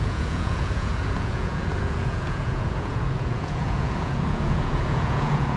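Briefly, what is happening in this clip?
Street traffic noise: a steady low rumble of road traffic.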